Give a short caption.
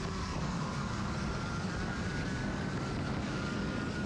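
Rotax Max Junior 125cc single-cylinder two-stroke kart engine at racing speed, its pitch climbing steadily along each straight and dropping sharply as the kart slows for a corner, several times over.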